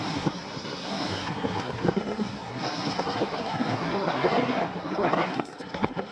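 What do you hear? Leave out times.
Airflow rushing over the microphone of a paraglider's camera in flight.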